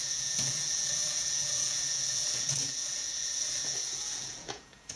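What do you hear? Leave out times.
Motorised Lego Technic loom running: a steady high whine of the Lego motor and plastic gears.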